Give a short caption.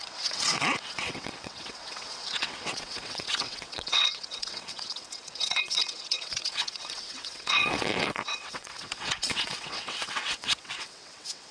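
Dog eating wet food from a metal dish: licking and chewing, with many short sharp clicks and smacks.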